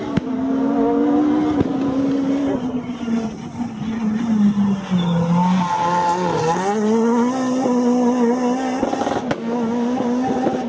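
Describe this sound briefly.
Renault Clio rally car's engine driven hard, its note climbing as it revs and dropping back at each gear change and lift, with a few sharp cracks.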